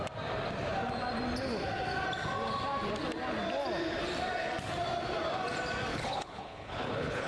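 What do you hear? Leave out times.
Live game sound from an indoor basketball court: a ball bouncing on the floor, with many players and spectators talking and calling out over each other.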